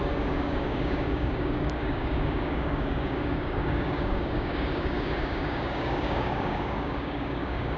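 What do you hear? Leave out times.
Pacific National G class and BL class diesel-electric locomotives G540 and BL33 hauling a loaded grain train toward the listener, their engines running as a steady, loud drone with a low hum.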